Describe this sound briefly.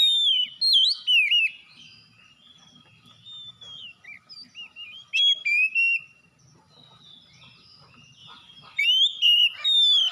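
Oriental magpie-robin singing.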